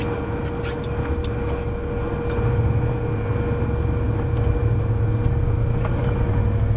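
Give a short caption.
Inside the cab of a GMC pickup with a 305 V8 driving on a packed-snow road.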